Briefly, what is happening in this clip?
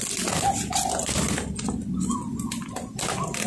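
Clear plastic sheeting crinkling faintly as it is pulled against a PVC pipe frame and fastened with plastic clips, with scattered light clicks.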